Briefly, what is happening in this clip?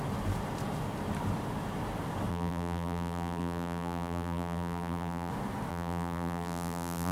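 Steady engine and tyre rumble inside the cabin of a moving Honda CR-V.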